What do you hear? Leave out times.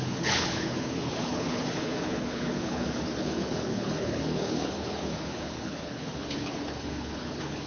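City street traffic.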